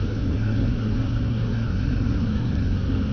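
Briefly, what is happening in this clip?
Harley-Davidson Ultra Limited 114's V-twin engine running at a steady speed while riding.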